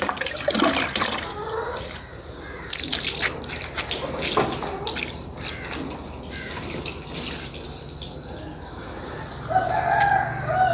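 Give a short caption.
Clean water being poured over a solar panel to rinse off detergent suds, splashing in irregular surges and running off the panel.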